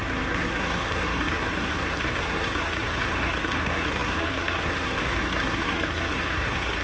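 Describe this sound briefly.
John Deere 318 garden tractor's two-cylinder Onan engine running steadily.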